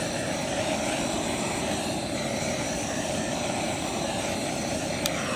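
Handheld torch flame blowing with a steady, even roar as it is swept over freshly poured resin to pop surface bubbles. A small click sounds near the end.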